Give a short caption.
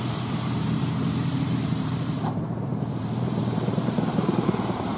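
Mitsubishi Fuso tandem-axle cargo truck's diesel engine running as it passes close by and pulls away round a bend, with loud bursts of air-brake hiss coming and going several times.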